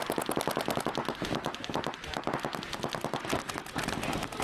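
Paintball markers firing rapid strings of shots, about ten sharp pops a second, in an irregular, overlapping stream.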